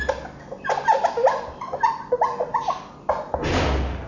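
Marker pen squeaking on a whiteboard as a word is written: a quick run of short squeaks that rise and fall in pitch, then a soft rushing sound near the end.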